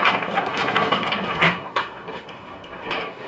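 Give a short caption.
Scattered metal clicks, knocks and rattles from a stripped Suzuki Bandit 1200 frame being handled and swung round on a rotating motorcycle lift stand.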